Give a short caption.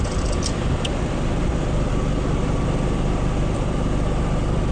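Steady low outdoor rumble.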